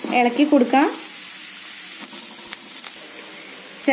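Chopped onions and curry leaves sizzling in hot oil in a metal pan: a steady frying hiss. A voice speaks briefly in the first second.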